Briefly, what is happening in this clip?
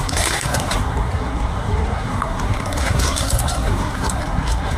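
Plastic snack packet of Pepero biscuit sticks crinkling as it is handled and opened.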